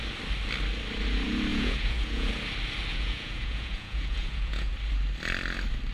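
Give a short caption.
Dirt bike engine under way, its revs rising and falling on a rough, muddy track, heard from a helmet camera with a constant low rumble of wind buffeting the microphone.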